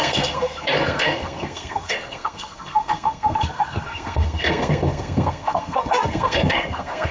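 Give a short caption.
A flock of white chickens clucking, a run of short calls overlapping one another.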